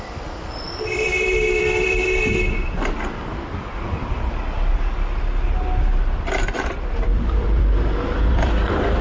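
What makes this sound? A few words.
vehicle horn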